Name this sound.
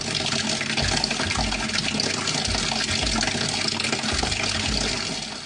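pouring water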